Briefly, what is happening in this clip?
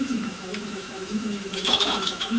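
A 3x3 Rubik's cube being turned by hand, its plastic layers making a few faint clicks, over a quiet wavering tune.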